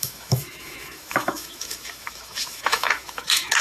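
Light clicks, ticks and paper rustles of cardstock and foam adhesive dimensionals being handled and pressed down on a cutting mat, with a quick run of sharper ticks near the end.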